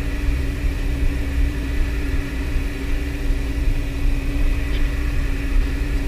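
Fishing boat's engine running steadily: a low, even hum with a held tone over it.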